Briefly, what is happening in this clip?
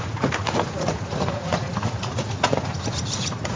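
Hoofbeats of a saddled horse cantering in a circle on a lunge line over a sand arena, heard as a run of short ticks.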